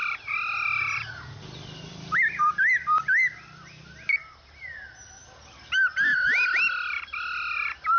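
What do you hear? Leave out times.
Black-throated laughingthrush singing: loud bursts of rapid, varied whistled and sweeping notes.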